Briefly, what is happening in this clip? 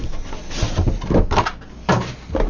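Cardboard Panini Immaculate baseball card boxes being handled and set down on a table.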